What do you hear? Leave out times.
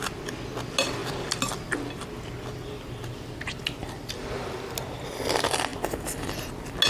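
A person eating chicken noodle soup close to the microphone: chewing.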